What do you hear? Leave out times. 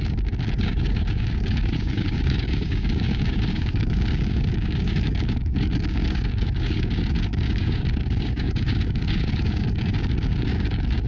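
Speedboat running at speed, a steady low engine rumble under the rush of wind and water against the hull.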